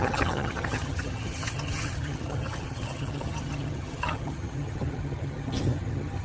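Kitchen sounds of cooking: liquid splashing, with scattered light clicks and a few soft knocks near the end.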